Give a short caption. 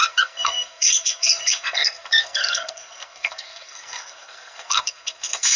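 Small cut marble and tile pieces clicking and tapping against each other and the stone floor as they are set into a border inlay by hand.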